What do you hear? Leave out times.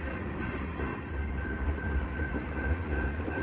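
A BNSF freight train of autorack, tank and covered hopper cars rolling past: a steady rumble and clatter of wheels on rail, with a thin, steady high ringing tone over it.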